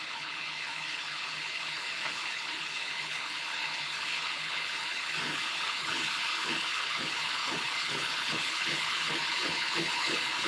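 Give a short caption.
Victorian 0-4-0 saddle tank steam locomotive No. 1340 'Trojan' pulling away with a carriage.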